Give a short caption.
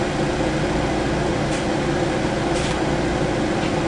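Steady room hum, like a fan or air conditioner running.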